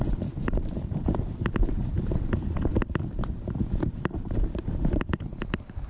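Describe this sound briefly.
Walking noise picked up by a GoPro clipped to a backpack chest strap: an uneven low rumble of wind and body movement on the microphone, jolting with each step, with frequent small clicks and knocks.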